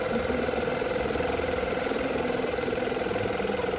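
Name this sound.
air pump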